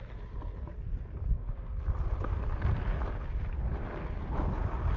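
Wind rumbling on the microphone of a rider moving over sand on a Onewheel, growing louder over the first couple of seconds as the ride picks up speed, with a few faint crackles of grit under the tire.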